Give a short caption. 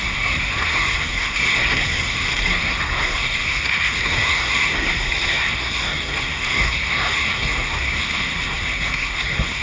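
Water rushing past the hulls of a Hobie 21SE catamaran under sail, with wind on the microphone; a steady hiss.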